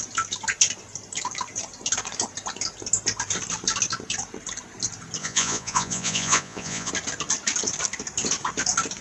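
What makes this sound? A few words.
simmering pot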